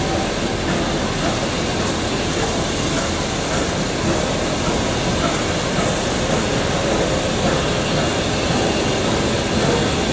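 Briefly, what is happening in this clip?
Steam locomotive 3801, a C38 class Pacific, drifting slowly in tender-first with a steady hiss of steam and train noise that grows slightly louder as it nears.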